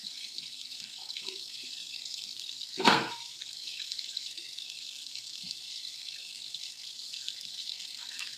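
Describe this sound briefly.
Kitchen range hood fan running.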